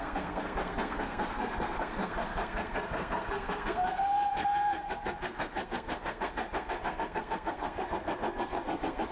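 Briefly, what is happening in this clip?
A GWR steam tank locomotive hauling a goods train, its exhaust beating in a steady rhythm.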